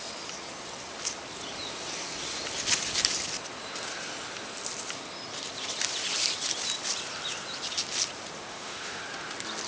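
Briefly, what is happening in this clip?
Long cattail leaves rustling and swishing as they are handled, laid crosswise and woven into a basket, in irregular bursts of crackling.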